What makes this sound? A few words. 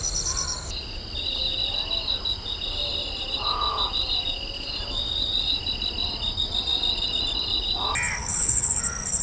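insects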